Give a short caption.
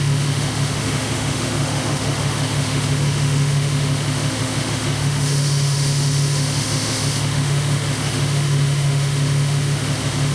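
Jeep YJ engine idling steadily at about 800–900 RPM while it drives the engine-mounted onboard air compressor filling a flat tyre.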